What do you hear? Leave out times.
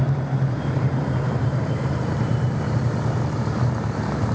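Piston engines of a formation of a Bristol Blenheim with Spitfires and Hurricanes flying past in a steady, continuous drone.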